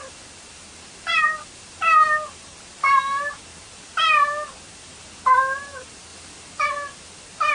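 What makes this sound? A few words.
cat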